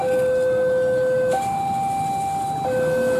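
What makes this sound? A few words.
level crossing alarm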